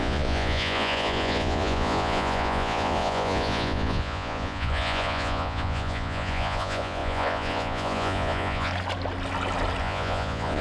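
Lake water splashing as a hooked bass is pulled out of the shallows, then small waves lapping at the shore's edge with a steady low hum underneath.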